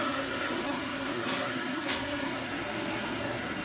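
Steady electrical machinery hum from a rotary-phase-converter-fed three-phase setup, with two faint clicks about one and a half seconds in.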